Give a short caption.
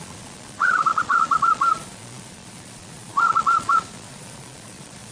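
Zebra dove (perkutut) calling.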